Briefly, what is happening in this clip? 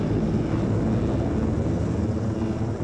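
UH-60 Black Hawk helicopter overhead: dense rotor noise with a fast steady rotor beat, slowly fading.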